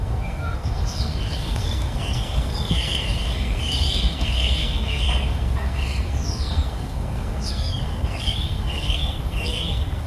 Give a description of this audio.
Birds singing, Wind, In the woods, Aircraft flying through, Zoom H2n MS+XY